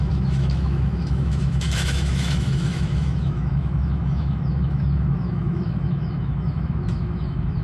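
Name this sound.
rooster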